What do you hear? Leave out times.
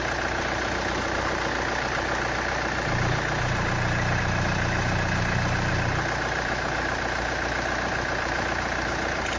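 Hyundai Santa Fe's four-cylinder common-rail diesel (CRDi 16V) idling steadily under an open hood, running well.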